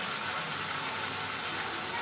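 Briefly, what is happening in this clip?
Onion and tomato masala frying in oil in a kadai, a steady sizzle.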